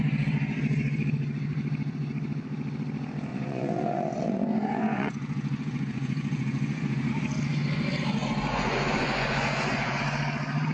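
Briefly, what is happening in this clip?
Small motorcycle engine running steadily at idle.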